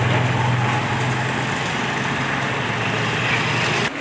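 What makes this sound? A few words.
vehicle engine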